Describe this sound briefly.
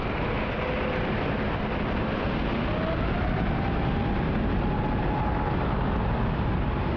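Airbus A350-900's Rolls-Royce Trent XWB jet engines running at low thrust during taxi with a steady whine.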